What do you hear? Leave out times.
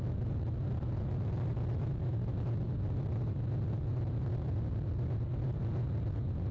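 Steady, loud, low rumbling noise that barely changes in level.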